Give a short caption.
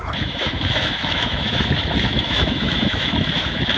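Wind buffeting the microphone and water rushing past a small wooden sailboat under way in choppy water.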